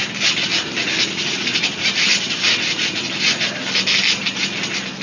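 Panting close to the microphone: quick, irregular breathy puffs, a few each second.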